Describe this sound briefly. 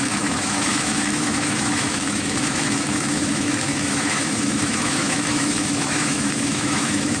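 Sweet and sour sauce cooking in a wok and being stirred with a spatula, over a steady mechanical hum with an even hiss.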